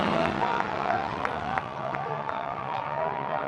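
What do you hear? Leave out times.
Bomber-class stock car engine running as the car laps the track, heard under steady voices and chatter from spectators.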